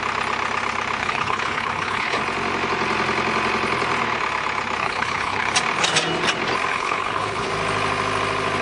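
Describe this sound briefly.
Backhoe engine running while the bucket digs soil and roots, with the engine note shifting up and down several times as the hydraulics take load. A few sharp knocks and clunks from the bucket and boom sound over it.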